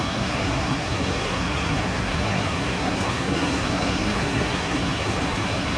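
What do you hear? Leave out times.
Rubber extrusion and microwave vulcanization line running: a steady machinery hum with a thin, constant high whine over it.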